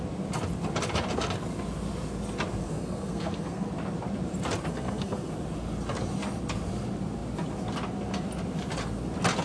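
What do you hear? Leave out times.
JCB backhoe loader's diesel engine running steadily under load as its rear bucket digs into hillside soil and rock, with scattered sharp knocks and clatters of the bucket striking stones.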